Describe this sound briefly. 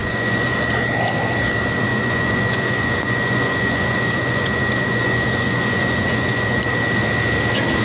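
Skirt steak sizzling over an open charcoal fire in a kettle grill, a steady hiss as the rendering fat drips into the coals and flares.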